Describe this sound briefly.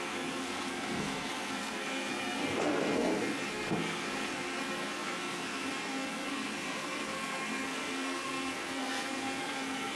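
Mori Seiki NVX5100 vertical machining center's spindle running at speed: a steady mechanical whine made of several fixed tones, which sounds great, with no sign of trouble.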